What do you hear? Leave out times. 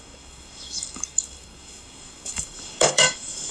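Scattered short knocks and rustling handling sounds.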